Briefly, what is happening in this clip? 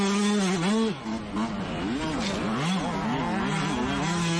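Motocross bike engine revving up and dropping back again and again.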